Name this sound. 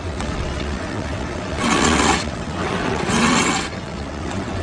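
drill press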